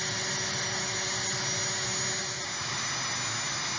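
Steady running noise of jet aircraft on a flightline, a constant rush with a thin high whine over it. About two and a half seconds in, the low hum under it drops out.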